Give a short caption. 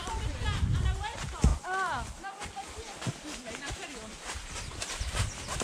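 A horse walking on a forest track, its hooves clopping and scuffing through dry fallen leaves in an uneven run of small ticks and crunches.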